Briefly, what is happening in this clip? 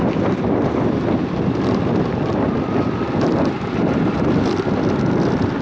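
Wind buffeting the microphone while riding a moped: a rough rushing noise that surges and dips unevenly throughout.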